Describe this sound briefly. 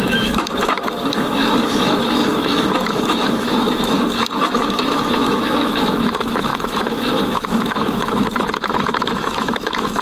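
Mountain bike ridden fast over a forest track: a continuous rush of wind and tyre noise, with constant small rattles and knocks from the bike over the bumps.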